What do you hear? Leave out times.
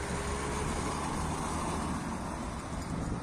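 Wind buffeting the microphone and tyres rolling over rough asphalt while riding along a street.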